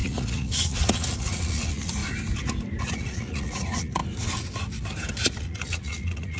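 Rubber-gloved fingers rubbing and pressing an O-ring, wet with LHM fluid, into the sphere seat of a Citroën DS rear suspension cylinder: faint scratchy rubbing with a few small clicks, over a steady low hum.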